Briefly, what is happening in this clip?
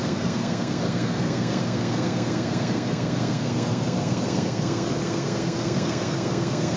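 Light aircraft's piston engine and propeller droning steadily with rushing airflow, heard inside the cabin.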